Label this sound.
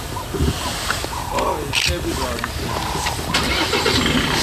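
vehicle engine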